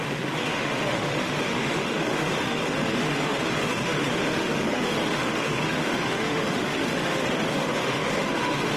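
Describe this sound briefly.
Norfolk Southern freight train's hopper cars rolling steadily past, wheels running on the rails.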